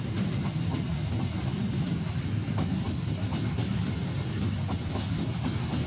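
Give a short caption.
Loaded flat wagons of a cement freight train rolling past close by: a steady, loud rumble of steel wheels on the rails, with clickety-clack from the wheels over the rail joints.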